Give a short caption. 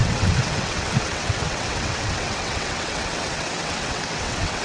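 Water pouring and splashing steadily down a stepped rock cascade into a pool, a continuous rushing hiss.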